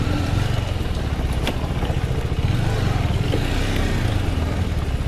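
Motorcycle engine running steadily while the bike is ridden.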